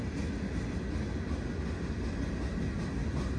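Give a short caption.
Freight train of open hopper cars rolling past: a steady rumble of steel wheels on rail, with repeated clicking as the wheels cross rail joints.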